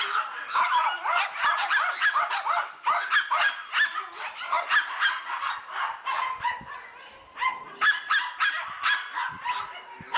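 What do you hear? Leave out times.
Maltese puppy yapping: rapid, high-pitched barks in fast runs with a few short lulls.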